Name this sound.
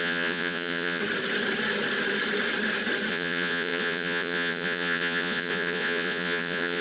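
blender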